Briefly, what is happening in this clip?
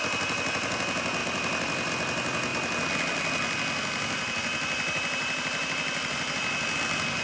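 Electric hand mixer beating cake batter in a metal bowl.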